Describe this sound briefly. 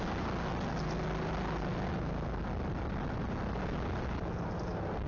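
Go-kart driving on an indoor track, heard from a camera mounted on the kart: a steady, loud rumble of motor, tyres and chassis vibration.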